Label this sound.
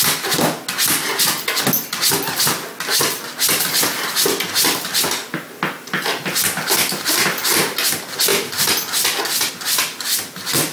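dog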